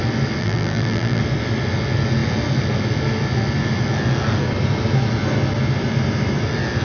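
Corded electric dog-grooming clippers running with a steady hum as they shave the fur under a dog's paw pads.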